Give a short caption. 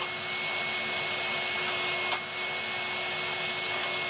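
Canister vacuum cleaner running steadily with a constant motor whine as its floor head is pushed back and forth over a thick-pile rug.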